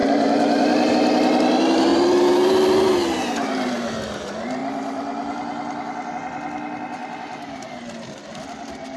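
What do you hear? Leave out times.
Sampled semi-truck diesel engine sound played through the RC truck's onboard speaker by its ESP32 sound controller.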